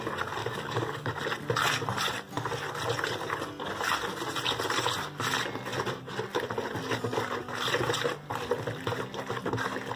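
A stand mixer's wire whisk, worked by hand, beats cornmeal into a runny corn batter in a plastic bowl. It makes a continuous run of wet, sloshing, scraping strokes.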